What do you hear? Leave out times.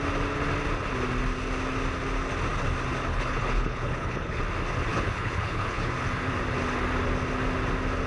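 Triumph Speed Triple's three-cylinder engine running under way over a steady rush of wind and road noise.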